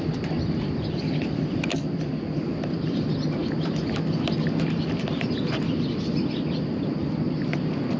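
Fishing rod and reel handled in a small boat: one sharp click about one and a half seconds in and a few lighter ticks later, over a low steady hum.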